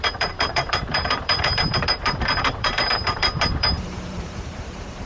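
Canal lock paddle gear being wound up with a windlass: the pawl clicks over the ratchet teeth about five or six times a second with a metallic ring, and stops about three and a half seconds in.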